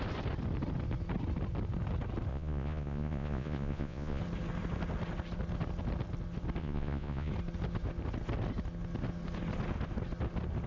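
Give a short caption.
Outboard motor of a tiller-steered Bester 450 boat running under way, with heavy wind buffeting the microphone.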